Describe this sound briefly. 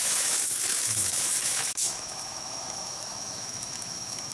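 Dry leaves and undergrowth rustling and crackling as a person shifts and moves about.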